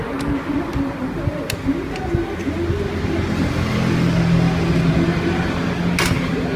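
Clicks and knocks of the plastic and metal parts of a copier fuser unit being handled and pulled apart, with one sharp, much louder snap near the end.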